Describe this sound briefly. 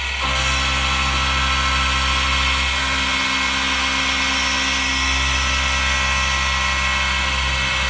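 Syil X5 CNC milling machine's spindle running with an end mill cutting metal: a steady whine made of several fixed tones over a hiss.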